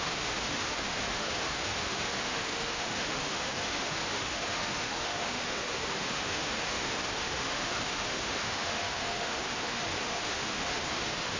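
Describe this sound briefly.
Loud, steady hiss like static, with faint brief tones surfacing now and then.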